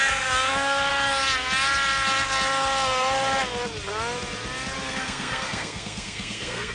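Ski-Doo Summit 800R snowmobile's two-stroke twin engine revving hard as the sled climbs a snowy hill. The pitch rises and holds high, dips about three and a half seconds in, climbs again, then falls off near the end.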